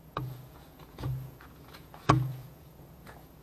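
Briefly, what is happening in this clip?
A few separate sharp clicks and knocks: a quick double click.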